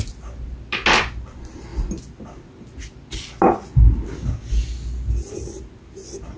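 A clear dish being moved about on a marble countertop by hand: a short scrape about half a second in, then one sharp click just under three and a half seconds in as it is set down, followed by faint handling rustles and taps.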